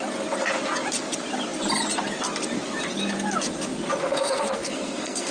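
Scattered light taps and scrapes of a mason's steel trowel and straightedge against fresh mortar on a rendered concrete column.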